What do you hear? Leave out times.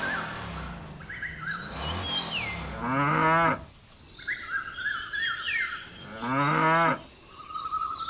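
Cattle mooing.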